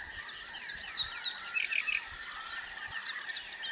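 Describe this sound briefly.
Wild bush chorus.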